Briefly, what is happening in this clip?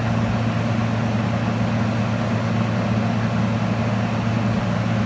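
Steady low electrical hum with fan noise from a 25 kW air-cooled induction heating power source driving a four-position forging inductor as it heats trowel blanks.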